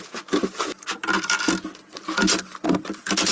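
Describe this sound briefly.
Cordless drill-driver drilling and driving screws into a wooden frame in many short runs, the motor starting and stopping.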